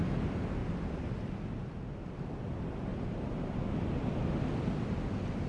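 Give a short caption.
Steady rushing of whitewater river rapids, a full, even noise of moving water.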